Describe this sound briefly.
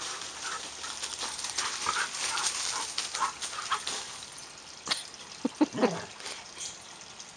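A Samoyed's vocal noises during rough play.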